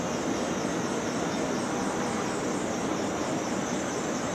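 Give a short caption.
Steady city street ambience: a continuous wash of traffic and crowd noise, with a few short, faint tones scattered through it.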